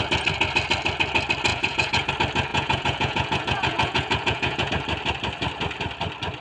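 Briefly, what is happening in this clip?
Two-wheel power tiller's single-cylinder diesel engine running with a rapid, even chugging.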